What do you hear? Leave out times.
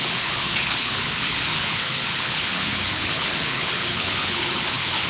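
Water sheeting down tiled water walls into a fountain pool: a steady, even rush of falling and splashing water.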